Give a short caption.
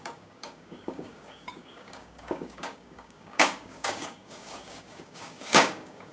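Hands handling the plastic cabinet and chassis board of an opened CRT television: irregular knocks and clicks of plastic and metal parts.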